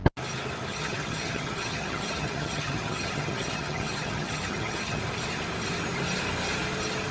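Car's front brake disc spinning in its caliper with the wheel off, the pads rubbing on the disc: a steady metallic scraping whir, the brake noise from disc and pads.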